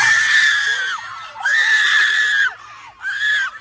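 Teenage girls screaming with excitement: three long, high screams, the first two about a second each and the third shorter, then quieter chatter near the end.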